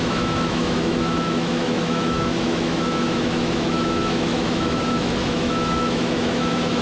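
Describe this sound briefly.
John Deere S550 combine running with its unloading auger pouring shelled corn into a grain trailer: a steady engine and auger hum with several held tones.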